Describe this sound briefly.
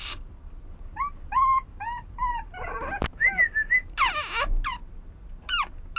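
A litter of Shih Tzu puppies whining and yipping, many short high calls overlapping, with a few sharp knocks in between.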